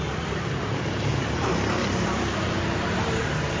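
Honda SH Mode 125 scooter's single-cylinder engine idling steadily.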